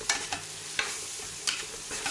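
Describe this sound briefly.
A flat steel spatula stirs spiced vegetables in a kadai.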